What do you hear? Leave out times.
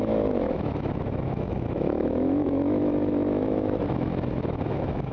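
Enduro dirt bike engine heard close up, revving up and dropping back again and again as the rider works the throttle and shifts gears along a rough trail.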